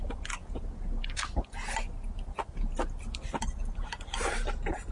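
Close-up mouth sounds of a person chewing a mouthful of rice and braised pork: wet smacks and clicks of lips and tongue coming quickly and unevenly, with a short breathy intake about four seconds in as another chopstick-load goes into the mouth.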